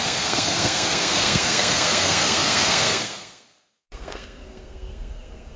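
Small waterfall, a thin stream falling from a rock overhang onto rocks below, with a steady rushing splash that fades out about three seconds in. After a brief silence, faint room tone with a light steady hum follows.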